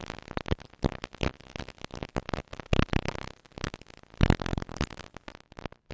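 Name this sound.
clicks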